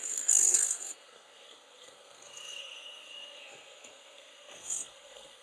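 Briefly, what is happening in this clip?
Electric hand mixer running with a steady whine, its beaters churning and scraping against a glass mixing bowl as they cream butter, sugar, brown sugar and eggs, breaking up the brown sugar chunks.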